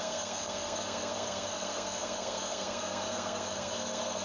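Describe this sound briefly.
Knee-type milling machine driving a coated solid carbide end mill through a free-machining steel bar, climb milling a flat in one steady pass. The cut runs easily, with a steady hum and a high whine over the hiss of cutting.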